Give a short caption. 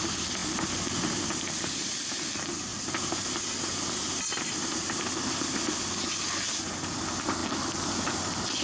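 Fire hose nozzle spraying a hard stream of water into burning wreckage: a loud, steady hiss of water and steam.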